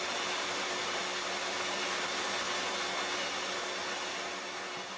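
A train running: a loud, steady rushing noise with a low hum under it, easing off slightly near the end.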